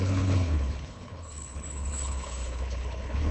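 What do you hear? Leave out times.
Iveco side-loading garbage truck's diesel engine pulling up, revving and dropping back several times as it slows and stops, with a hiss that fits its air brakes.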